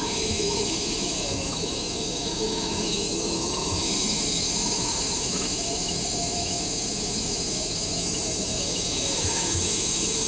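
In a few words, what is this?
running water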